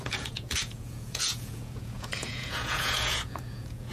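Rotary cutter blade rolling through a pieced cotton quilt block against an acrylic ruler on a cutting mat: a rasping cut lasting about a second, starting a little past halfway. Before it come a few sharp clicks and taps as the ruler and cutter are handled and set down.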